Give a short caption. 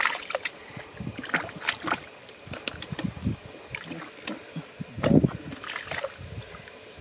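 Hands sloshing and splashing through shallow muddy water while groping for fish, in irregular short splashes.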